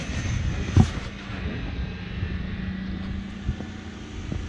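Jeep Wrangler engine running at low revs as it crawls over rock, with one sharp thump about a second in.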